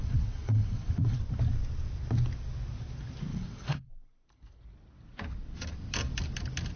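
Low, uneven rumble with scattered knocks, and one sharp click about three and a half seconds in, from rod and boat-deck handling noise. After a short drop-out, a quick run of light clicks and rattles.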